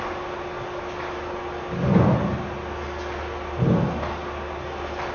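Two dull thumps of sneakers landing on a wooden floor during lateral hops, about two and three and a half seconds in, over a steady low hum.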